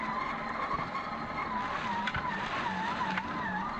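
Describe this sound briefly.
Electric motor and drivetrain of an RC crawler (Redcat Everest-10 chassis) whining faintly under throttle.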